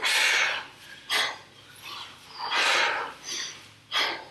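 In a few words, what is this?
breathing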